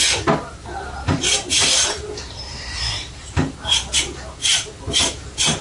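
A carrot being peeled: a run of short scraping strokes, irregular at first, then settling into a steady rhythm of about two a second.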